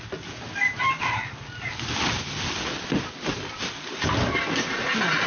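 Plastic bags and bundled cloth rustling and crumpling as rubbish is gathered by hand, with a sharp knock about three seconds in. A short, broken animal call sounds about half a second in.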